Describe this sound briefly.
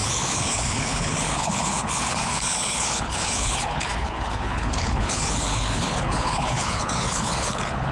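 Aerosol spray paint hissing from a can fitted with a Montana Level 6 fat cap, sprayed in long passes broken by brief gaps where the nozzle is let go.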